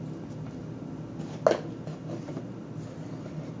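Hands squeezing and kneading a soft mashed-potato and flour dough on a metal baking sheet, making quiet squishing noise, with one sharp tap about one and a half seconds in.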